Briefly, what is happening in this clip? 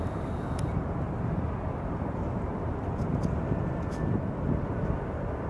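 Steady low rumble of outdoor background noise.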